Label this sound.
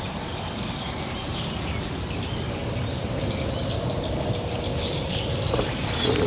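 bird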